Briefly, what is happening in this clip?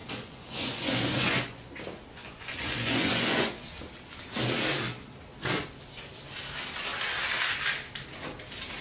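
Masking tape being peeled off the edges of a sheet of paper.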